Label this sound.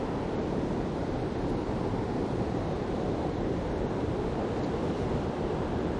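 river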